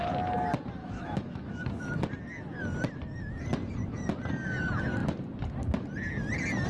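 Fireworks display: aerial shells bursting overhead, a string of about a dozen sharp bangs at irregular intervals, roughly one every half second to a second.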